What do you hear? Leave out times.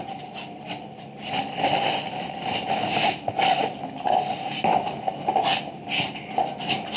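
Cats and a dog feeding from a clear plastic tray on the floor: dry food clattering on the plastic and being crunched, with scattered sharp clicks and knocks.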